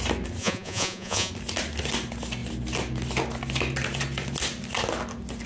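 A deck of tarot cards being shuffled by hand off camera: a run of soft, irregular flicks and taps, with a sharper snap about four and a half seconds in.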